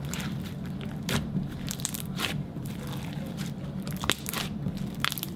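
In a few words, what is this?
slime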